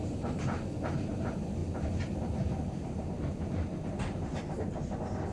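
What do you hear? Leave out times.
Railway passenger coach in motion, heard from inside: a steady low rumble of the wheels on the track, with a few faint clicks.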